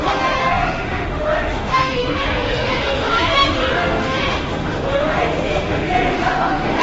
Khirki, New Delhi, Delhi, India - The street outside the old mosque
Life just outside the old mosque.